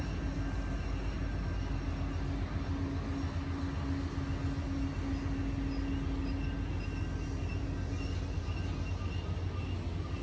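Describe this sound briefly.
Diesel train locomotive running steadily nearby.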